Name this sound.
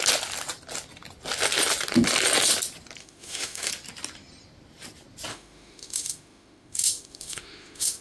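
coin bag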